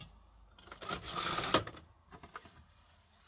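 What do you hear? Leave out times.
A series of scattered clicks and knocks.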